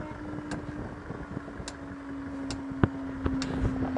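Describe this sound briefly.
Level crossing barriers rising.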